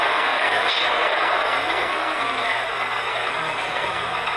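MTH RailKing O-gauge model of a C&O RS-5 diesel locomotive pulling tank cars past on three-rail track: a steady rolling noise of the wheels on the rails, with one sharp click about half a second in.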